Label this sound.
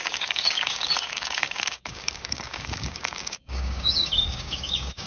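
sizzling food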